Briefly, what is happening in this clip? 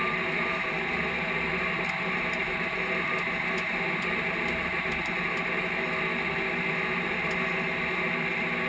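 Case IH tractor's diesel engine running steadily under load while pulling a field cultivator, an even drone that holds without change.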